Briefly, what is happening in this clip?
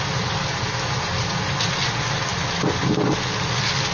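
Steady low hiss with a few brief soft knocks from measuring spoons.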